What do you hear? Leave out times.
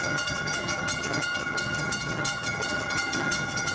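Italian railway level-crossing warning bell ringing continuously at one unchanging pitch with the barriers down, signalling that a train is approaching.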